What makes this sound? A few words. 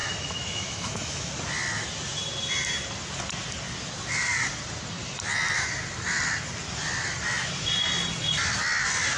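crow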